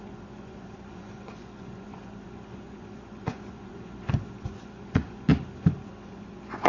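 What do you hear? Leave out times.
Hands pressing and patting pieces of crumbly sugar cookie dough onto a countertop: scattered soft knocks and taps.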